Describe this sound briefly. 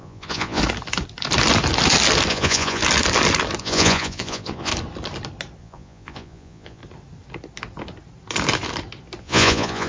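Clear plastic bags holding plastic model-kit sprues crinkling as they are handled and lifted out of a cardboard box. The crinkling comes in several irregular bouts.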